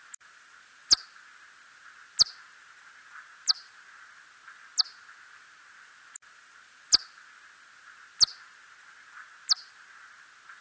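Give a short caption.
Red bat (Myotis rufoniger) calls.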